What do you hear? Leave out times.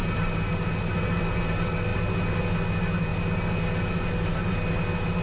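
New Holland TR89 combine harvester running as it harvests wheat, heard inside the cab.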